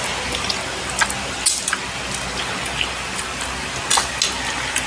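A few short, sharp mouth clicks and smacks of people eating mango slices by hand, over a steady low background hum.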